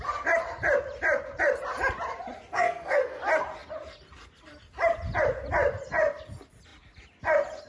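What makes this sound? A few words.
dog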